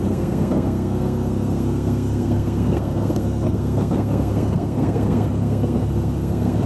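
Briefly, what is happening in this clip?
Suzuki V-Strom DL650's V-twin engine, fitted with an aftermarket Akrapovic exhaust, running steadily at low town speed, mixed with wind and road noise.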